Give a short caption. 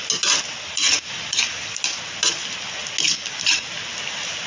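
Squid in coconut milk simmering in a pan with a steady sizzling hiss.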